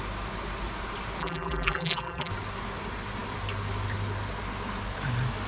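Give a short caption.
Water trickling steadily in a koi pond, over a low steady hum.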